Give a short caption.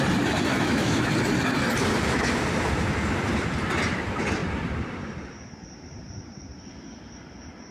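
Intermodal container freight train hauled by a Medway E494 electric locomotive passing through the station at speed.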